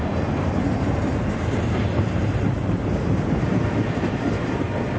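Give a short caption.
Double-stack intermodal freight train rolling past close by, its steel wheels clattering on the rails.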